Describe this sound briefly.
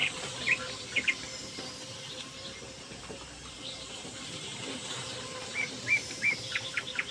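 Small birds chirping in quick runs of short repeated notes.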